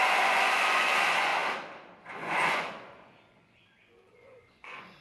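Ribbed sheet-metal roof panel scraping as it is slid across the steel carport frame: a long rasping rush of about two seconds, then a shorter one in the middle and a brief one near the end.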